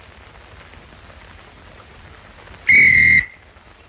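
A single short, loud whistle blast at one steady pitch, about three seconds in, against a quiet background.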